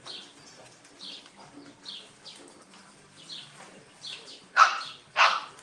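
A six-week-old Australian Cattle Dog puppy gives two sharp barks in quick succession near the end. A bird chirps repeatedly in the background.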